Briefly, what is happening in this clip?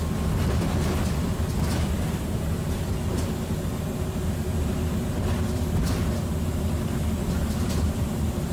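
Scania N94UB single-decker bus under way, its rear-mounted diesel engine running with a steady low drone.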